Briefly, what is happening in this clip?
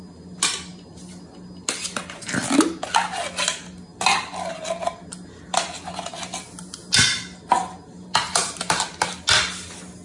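Metal spoon scraping and clinking against a tin can and a bowl as thick condensed cream of mushroom soup is scooped out. The sound comes as a string of irregular clicks and scrapes.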